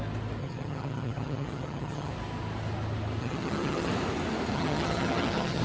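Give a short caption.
Street traffic.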